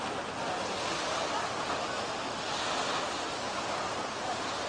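Steady wash of gentle surf at the shoreline, with a beach crowd chattering faintly.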